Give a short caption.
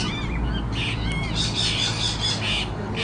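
Parrots squawking and chattering.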